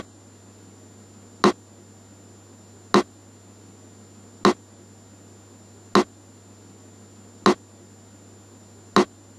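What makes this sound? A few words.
metronome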